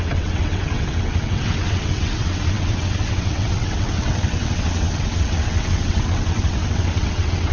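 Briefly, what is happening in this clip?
Steady run of an engine-driven water pump with powerful hose jets hissing and splashing into thick river silt, washing the mud away. A low engine rumble sits under the water noise, which does not let up.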